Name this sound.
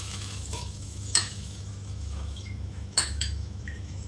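spoon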